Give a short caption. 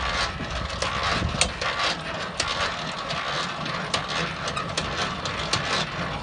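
Hand crank turning the gearbox of a truck's dolly legs to lower them.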